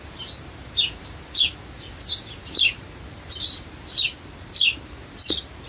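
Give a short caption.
Sparrow chirping.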